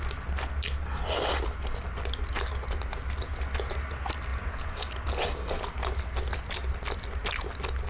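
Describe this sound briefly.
Close-miked chewing of soft boiled dumplings in a sticky red sauce: many irregular wet mouth clicks and smacks, a few louder, over a steady low hum.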